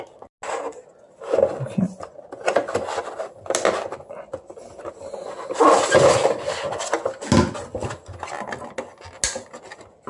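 Hard plastic parts of a toy bingo lotto set being handled and pushed together: irregular clicks, taps and knocks of plastic on plastic, with a few louder knocks past the middle, as the wire-style ball cage and crank are fitted onto the stand.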